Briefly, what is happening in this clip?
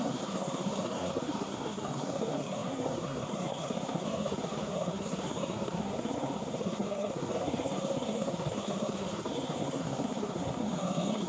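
Eurocopter EC145 twin-turbine helicopter running on the pad with its main rotor turning: a steady rotor beat under a high turbine whine.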